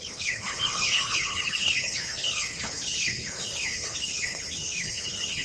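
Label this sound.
birds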